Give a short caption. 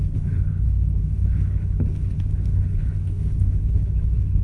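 Steady low mechanical hum and rumble, like running machinery such as tank filtration or ventilation.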